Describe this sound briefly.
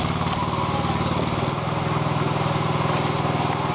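Radio-controlled scale model excavator's hydraulic drive running with a steady, even buzz as the arm pushes the bucket into a model house.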